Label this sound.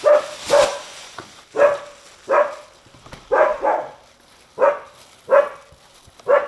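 dog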